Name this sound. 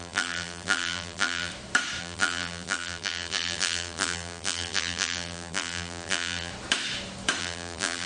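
hammer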